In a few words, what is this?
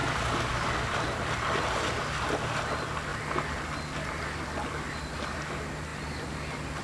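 motorboat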